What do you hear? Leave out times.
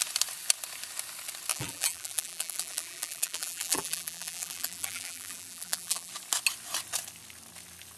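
A metal spatula working in a foil-lined slow cooker to lift out baked potato halves, giving light scrapes and a couple of dull knocks.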